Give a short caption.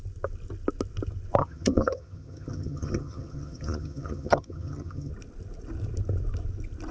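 Water heard through a camera at and below the sea surface: a steady muffled low rumble.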